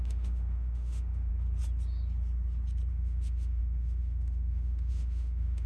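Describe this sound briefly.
Steady low hum throughout, with faint scattered clicks and rustles from small fabric pieces being turned right side out with a metal turning tool.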